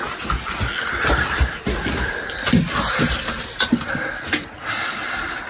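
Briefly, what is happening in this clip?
Footsteps on a floor and handling knocks from a hand-held camera being walked through small rooms, with breathing close to the microphone.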